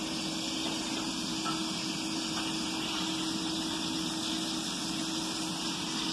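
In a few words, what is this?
room noise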